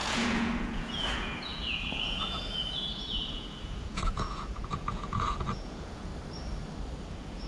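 Scuffs and scrapes of someone moving over rough concrete, with a cluster of sharp taps and scrapes about three and a half to five and a half seconds in. Small birds chirp high and faintly, with a quick run of whistled notes early on and single short chirps repeating near the end.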